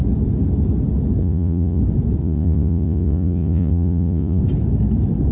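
Steady deep drone of an aircraft climbing after takeoff, engine and airflow noise heard from inside the passenger cabin. A few faint ticks sound about two-thirds of the way through.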